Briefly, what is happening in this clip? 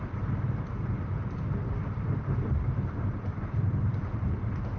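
A steady low rumble of background noise with a faint hum, and a few faint, sharp clicks scattered through it.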